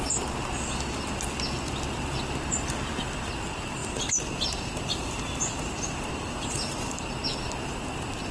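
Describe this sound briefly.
Small sparrows calling in short, high chirps while feeding on scattered seed, over a steady high tone.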